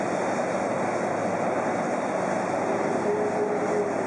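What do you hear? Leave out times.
Airbus A380-861's Engine Alliance GP7270 turbofans running on the ground, a loud steady jet rush.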